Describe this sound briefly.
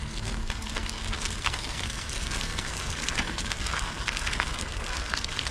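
Gravel and dry leaves crunching and crackling under footsteps and stroller wheels rolling along a dirt trail, a steady stream of small crackles.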